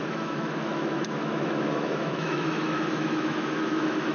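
Steady rushing of spring water running into a pond, with a single sharp click about a second in.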